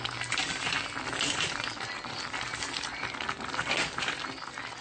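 Light crackling and rustling of chopped raw cabbage leaves piled in a soup pot, with one louder crackle about four seconds in.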